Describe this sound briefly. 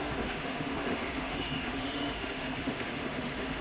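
A stream rushing steadily over rocks.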